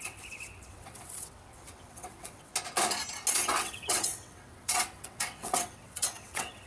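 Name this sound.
grill stand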